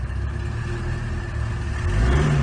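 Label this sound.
car engine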